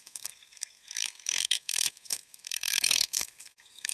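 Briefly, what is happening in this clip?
Flat-pack particleboard desk being assembled by hand: light clicks and knocks of panels and hardware.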